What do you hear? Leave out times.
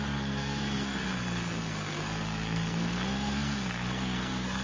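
Quad bike engine running while being ridden.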